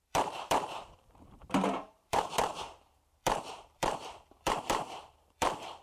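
Rapid gunfire on an IPSC practical shooting stage: about eleven shots, mostly fired in quick pairs (double taps) with short gaps between groups as the shooter moves from target to target. Each shot rings out briefly afterwards.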